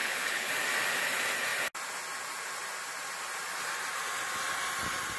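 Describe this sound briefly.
Electric router motor on a CNC mill running steadily at high speed while its bit shaves pink foam on a turning rotary table, during a slow, light finishing pass.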